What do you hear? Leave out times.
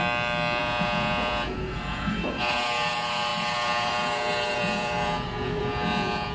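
Corded electric hair clipper buzzing steadily as it is run over the scalp.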